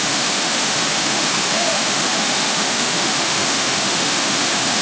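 Steady rushing of a large waterfall.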